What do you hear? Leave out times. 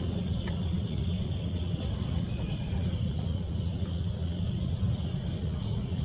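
Insects shrilling steadily in the surrounding vegetation.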